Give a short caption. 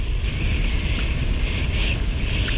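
Wind blasting the microphone of a camera held out the window of a car driving along a sand beach: a steady, loud rush with a deep rumble underneath and a hiss that swells and eases several times.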